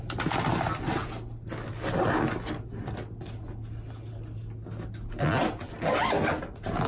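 A handheld car vacuum's power cable is handled and stowed in its fabric carry bag, whose zip is pulled in a few short bursts.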